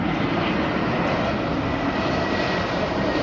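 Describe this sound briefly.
Jet airliner flying low on landing approach.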